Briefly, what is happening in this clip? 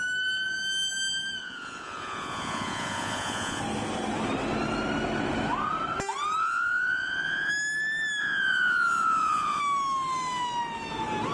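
Sirens of UK fire engines and an ambulance on a blue-light turnout.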